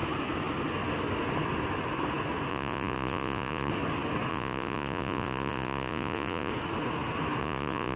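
Steady, even background noise with no distinct events, like a fan or distant traffic.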